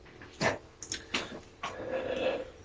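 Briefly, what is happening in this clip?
A man's faint breathing just after a heavy lift.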